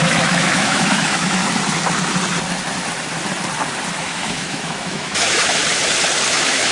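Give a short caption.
Stream water running and trickling over rocks.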